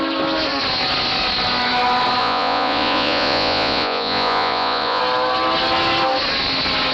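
Several historic Formula 2 racing car engines running at high revs together, their pitches falling and rising as the cars brake into a corner and accelerate away.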